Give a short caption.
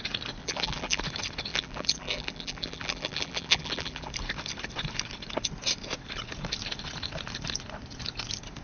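Close-miked ASMR chewing and biting of pasta and lasagna, a steady stream of small wet clicks and mouth sounds.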